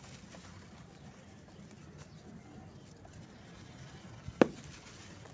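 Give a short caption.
Chunks of a dry, crumbly sand-cement block being handled over loose powder.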